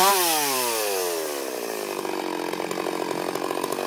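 Two-stroke chainsaw, revved once more then released, its engine winding down over a second or so and settling to a pulsing idle.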